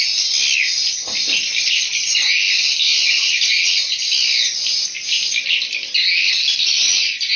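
Swiftlet calls: a dense, continuous chatter of high twittering chirps with no let-up.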